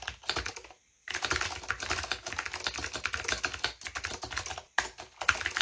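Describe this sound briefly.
Fast typing on a Leading Edge DC-2014 keyboard with clicky Alps SKCM Blue switches and ABS doubleshot keycaps: a dense run of key clicks, broken by a few brief pauses.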